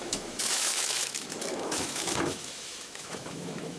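Refrigerator drawers being slid open and their contents handled, with a rustle of plastic bags and a sliding rumble, loudest about two seconds in.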